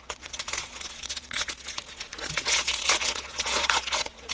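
Foil Pop-Tarts pouch crinkling and crackling as it is pulled open by hand, a fast irregular run of crackles.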